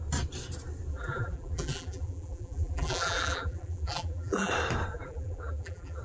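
Mostly near silence over a low steady hum, with a few faint knocks and clicks from a hand handling wooden battens glued to a van's ceiling, the sharpest about four and a half seconds in.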